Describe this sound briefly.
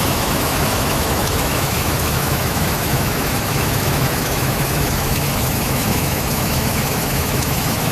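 Heavy rain falling steadily on a flat concrete rooftop, a constant even rush that does not change in strength.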